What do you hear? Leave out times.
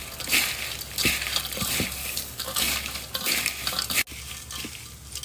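Gloved hands tossing and mixing a heap of grasshoppers with salt, chilli and green onion in a large aluminium bowl. It makes a dense, crackly rustle with small scrapes and clinks against the metal.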